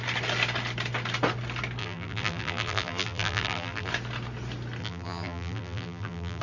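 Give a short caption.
Close handling noises.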